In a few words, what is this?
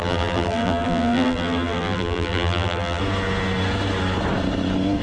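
dirt bike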